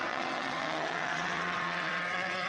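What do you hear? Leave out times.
Several autocross racing buggies' engines revving hard together, the pitch of each rising and falling through gear changes.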